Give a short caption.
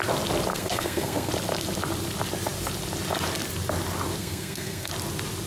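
Thick lentil sambar boiling in a pan: faint, irregular popping of bubbles bursting through the thick stew.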